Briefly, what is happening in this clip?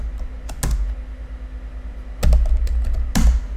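Computer keyboard being typed on: short key clicks in uneven runs.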